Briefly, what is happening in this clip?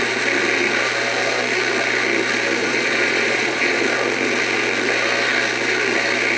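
Radio static: a steady hiss of white noise from a Sony portable CD/cassette radio, with a faint low hum underneath.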